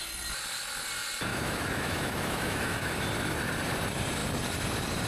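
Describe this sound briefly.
Electric saw starting up and cutting through a sheet of old plywood along a marked line.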